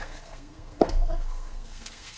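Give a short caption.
Cardboard trading-card hobby box being handled and opened: scattered knocks and rustling as the lid is lifted off and a hand reaches in among the foil packs.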